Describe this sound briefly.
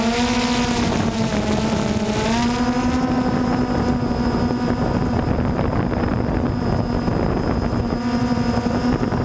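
Small camera drone's electric motors and propellers humming steadily in flight.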